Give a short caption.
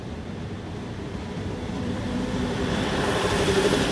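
Diesel-hauled passenger train passing at a station, with steady low wheel rumble.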